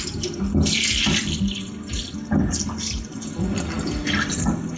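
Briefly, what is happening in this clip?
Tap water running and splashing in a sink as pieces of blanched pork belly are rinsed by hand, washing off the scum left from blanching. The flow is uneven, with spatters coming and going.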